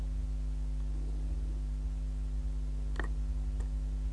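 Steady low electrical hum on the recording, with two short clicks a little past the middle.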